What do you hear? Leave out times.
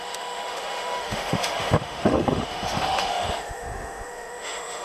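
Radio-controlled Liebherr 946 hydraulic excavator model running, its hydraulic pump and motor giving a steady whine that grows louder as the machine crawls closer.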